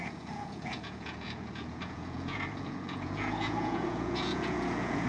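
Ashok Leyland backhoe loader's diesel engine running under work, with scattered clanks and knocks from the machine; about three seconds in, the engine gets louder as it takes more load.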